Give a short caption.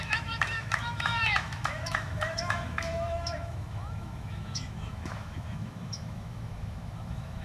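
Players on a cricket field shouting calls to each other in two spells, high-pitched and drawn-out, over a steady low rumble.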